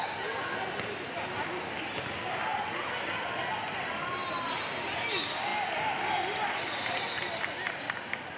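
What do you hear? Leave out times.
Basketballs bouncing on a hardwood court in a large echoing hall, with short high sneaker squeaks now and then over a steady babble of players' and spectators' voices.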